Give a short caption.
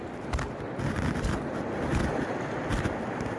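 Irregular sharp knocks and clicks, about a dozen, over a steady wash of wind and surf noise.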